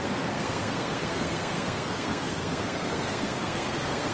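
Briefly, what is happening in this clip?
Sea waves breaking and washing in over a rocky shore, a steady rushing surf.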